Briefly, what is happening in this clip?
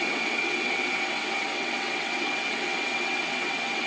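Electric food processor motor running steadily, blending a liquid chocolate chia pudding mixture. A steady high whine rides over the motor noise.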